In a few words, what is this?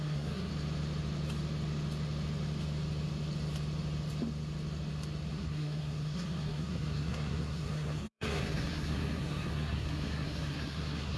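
diesel engine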